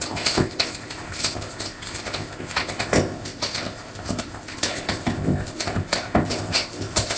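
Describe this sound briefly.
Large hailstones, up to tennis-ball size, pounding the house and its cracked window, heard from inside the room.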